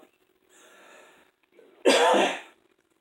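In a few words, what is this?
cough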